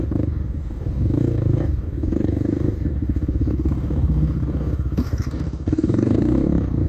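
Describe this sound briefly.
Dirt bike engine running hard on tight bush singletrack.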